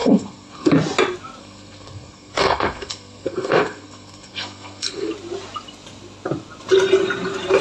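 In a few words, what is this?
running water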